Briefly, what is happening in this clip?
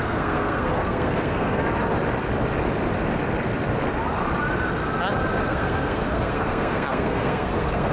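Wind rushing over the microphone of a moving motorcycle, with engine and road noise, in a steady continuous rumble.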